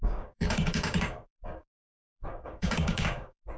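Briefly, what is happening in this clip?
Computer keyboard typing: short runs of keystrokes in several separate bursts with brief pauses between them, as numbers are entered into fields.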